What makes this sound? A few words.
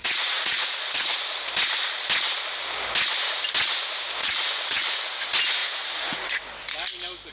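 gunshots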